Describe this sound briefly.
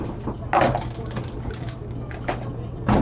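Gloved hands opening a trading-card box: scattered clicks and rustles of cardboard and plastic wrapping.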